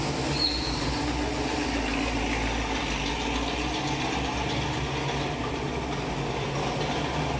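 Shelby GT350 Mustang fastback's V8 running at low speed as the car rolls slowly past, a steady low engine note inside a concrete parking garage.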